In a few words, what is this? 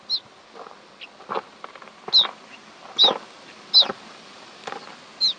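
animal call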